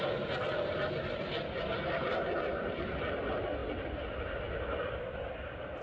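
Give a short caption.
Jet engines of a pair of fighter jets flying past.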